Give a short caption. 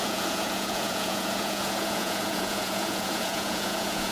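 A motor running steadily, a constant mechanical hum with a low tone and higher overtones that hold unchanged throughout.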